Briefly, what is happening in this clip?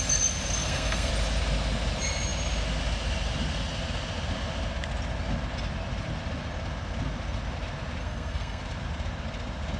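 2M62U two-section diesel locomotive's two-stroke diesel engines running as it pulls away, the sound slowly fading as it recedes.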